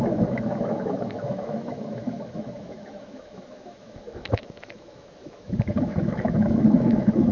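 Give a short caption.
A scuba diver's exhaled bubbles rushing out of the regulator, heard underwater.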